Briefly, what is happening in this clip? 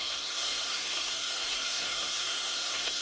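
Electric hand mixer running at a steady speed, its beaters whisking egg whites to a froth in a glass bowl.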